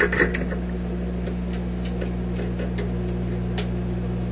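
Mains hum from a stereo amplifier playing a record player's ungrounded phono connection, a steady low hum with overtones, which the owner puts down to the missing ground wire. A burst of sharp crackling clicks in the first half second as an RCA plug is handled, then faint scattered ticks.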